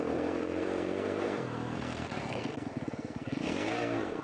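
Motocross dirt bike engine running in second gear, its note steady at first and then pulsing low, with a quick rise and fall in pitch near the end before it cuts off abruptly.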